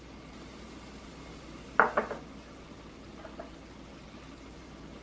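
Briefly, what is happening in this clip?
Ceramic bowls and glassware clinking on a table.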